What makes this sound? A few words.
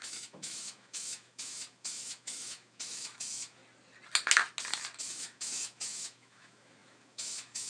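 spray paint can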